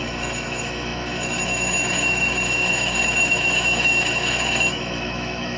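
Bench grinder motor running steadily while a carbide lathe-tool insert is ground against its fine 180-grit CBN wheel to sharpen its tip. The grinding contact adds a louder high-pitched whine from about a second in until about four and a half seconds in, then the motor runs on alone.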